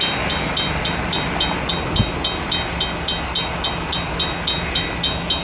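Railroad crossing bell ringing steadily, about four strikes a second, over a low rumble from the approaching train.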